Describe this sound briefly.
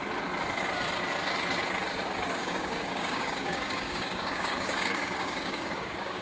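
Narrow-gauge steam locomotive and its cars running along the track with a steady rumble.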